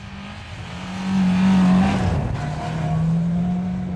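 Rally car engine running hard at high revs as the car approaches and passes close by on snow, with a hiss of tyres and snow spray at its loudest about two seconds in. The engine note drops just after, then holds steady as the car slides away.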